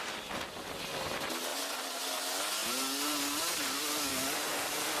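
KTM 250 SX-F four-stroke single-cylinder motocross engine running under throttle, its pitch dipping and climbing as the rider works the gas, stepping up about two and a half seconds in and then holding steady. Heavy wind rush over the helmet-mounted camera's microphone.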